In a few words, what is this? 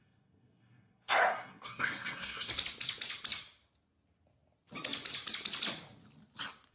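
dog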